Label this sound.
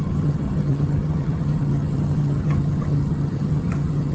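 gas furnace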